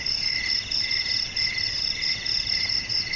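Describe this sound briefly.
Night chorus of crickets and other insects: several overlapping pulsing trills at different pitches, running steadily.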